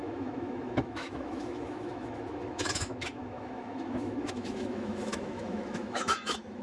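Metal cooking pot knocking and clattering a few times as it is handled at a kitchen sink, over a steady background hum.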